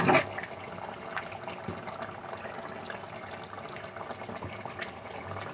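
A steel ladle scooping thick bitter gourd theeyal out of a clay pot and pouring it into a bowl: faint wet pouring and dripping, with a short knock of the ladle at the start and a small click near the end.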